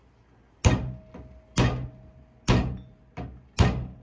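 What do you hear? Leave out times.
Claw hammer striking a glass test tube wrapped in a paper towel.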